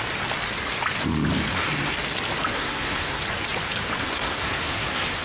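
Steady rain falling, an even hiss with scattered drop ticks. A brief low thump sounds about one and a half seconds in.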